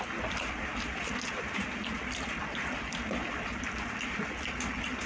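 Fingers mixing cooked rice with curried vegetables on a stainless-steel plate: scattered soft, wet clicks and squishes at irregular intervals over a low steady hiss.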